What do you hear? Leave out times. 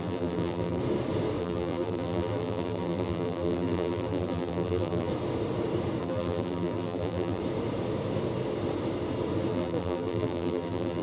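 Hotpoint Ultima S-Line tumble dryer running with its drum turning: a steady, even whir from the motor and fan that does not change.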